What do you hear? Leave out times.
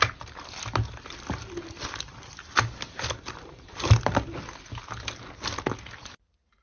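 Hands pressing and stretching crunchy foam-bead slime in a plastic tub.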